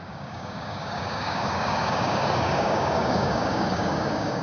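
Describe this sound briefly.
Tractor-trailer passing on the highway.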